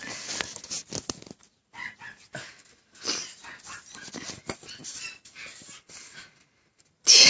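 A large dog sniffing and panting at miniature pinscher puppies, with short breathy puffs and soft scuffles. A sudden loud burst near the end.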